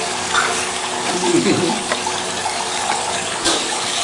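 Food sizzling in a wok as it is stir-fried, a steady hiss, with the metal spatula scraping and clinking against the wok a few times.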